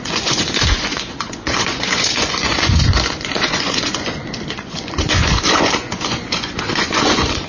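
Foil wrapper of a Topps Holiday baseball card pack being torn open and crinkled by hand: a run of sharp crackles and rips, a few louder than the rest.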